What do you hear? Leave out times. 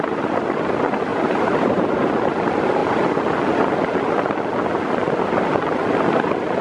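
Mondial Turbo Silêncio 40 cm 140 W fan running at top speed: a steady, even rush of moving air.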